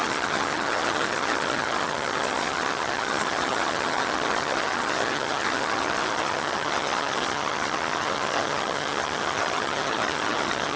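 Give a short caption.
Shallow river running over rocky riffles and small rapids: a steady rush of water.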